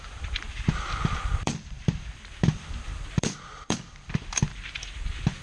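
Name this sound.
rifle shots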